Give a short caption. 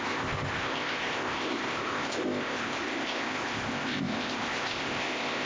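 Steady rain falling on leaves and wet paving stones, an even hiss with a few scattered drips ticking.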